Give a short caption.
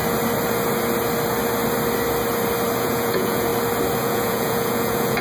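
Steady machine hum and hiss.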